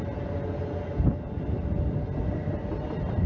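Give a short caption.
VIA Rail passenger coaches rolling past at close range: a steady rumble of steel wheels on rail, with a few louder knocks along the way.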